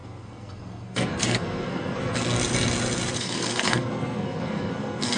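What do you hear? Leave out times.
Abrasive metal chop saw cutting through steel railing bar with a high whine.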